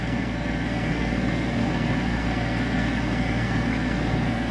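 Kubota U25 mini excavator's diesel engine running steadily, its hydraulics powering a torque drive head that screws a steel helical pier shaft into the ground.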